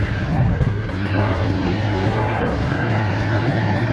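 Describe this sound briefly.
BMW GS motorcycle engine running at cruising speed under a steady rush of wind.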